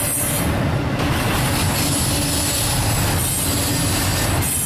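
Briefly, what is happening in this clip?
Double-stack intermodal freight train, container-laden well cars rolling past at speed: a loud, steady rumble and clatter of steel wheels on rail.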